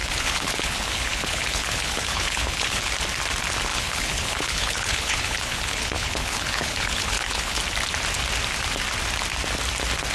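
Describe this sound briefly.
Gentle autumn rain falling steadily, with many individual drops ticking sharply on nearby surfaces over a soft, even hiss.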